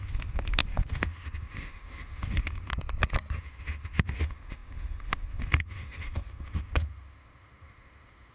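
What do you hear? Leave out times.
Wind noise on a motorcycle camera's microphone.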